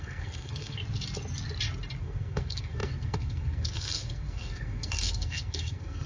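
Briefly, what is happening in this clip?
Soaked rice sliding and dropping from a plastic strainer into a stainless steel pot of broth, in short soft hissing rushes with light clicks as the strainer is shaken and tapped against the pot. A steady low hum runs underneath.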